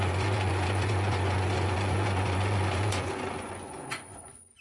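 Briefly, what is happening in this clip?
Metal lathe running with a steady low hum, its chuck turning a small aluminium collar.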